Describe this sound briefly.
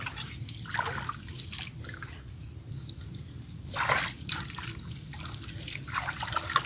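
Shallow muddy ditch water sloshing and splashing irregularly as a bamboo-framed push net is pushed and scooped through it, with drips and trickles of water in between.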